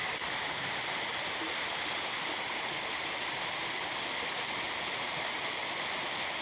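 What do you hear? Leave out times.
Water of a small waterfall rushing steadily over rock slabs.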